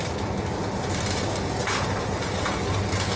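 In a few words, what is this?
sand crumbling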